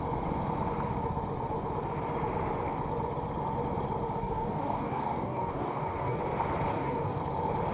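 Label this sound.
boat engine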